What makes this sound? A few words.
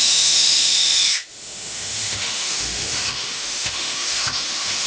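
steam locomotive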